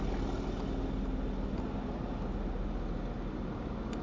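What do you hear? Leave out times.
Diesel engine note of a Class 37 locomotive with its English Electric V12 as the train draws away. The low steady hum fades slowly.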